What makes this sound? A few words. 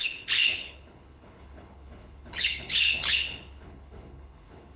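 budgerigar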